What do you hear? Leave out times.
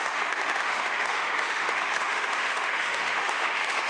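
Audience applauding: steady, dense clapping from many hands that holds at an even level.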